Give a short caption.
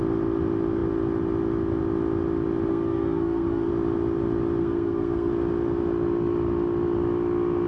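Honda motorcycle's carbureted engine running at a steady cruise during its break-in period, with the carburetor's intake noise and wind rushing on the microphone.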